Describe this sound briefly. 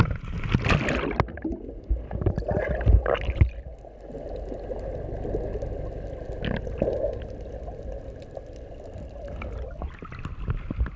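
Water gurgling and sloshing around an action camera, with repeated sudden splashy bursts.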